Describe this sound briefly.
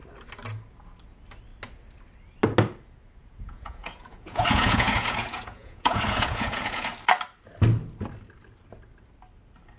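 Small Briggs & Stratton four-stroke horizontal-shaft engine being cranked with its pull-start.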